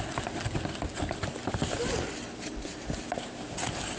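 Cards handled by gloved hands: scattered soft clicks and taps, with a sharper click about a second in and a louder one a little after three seconds.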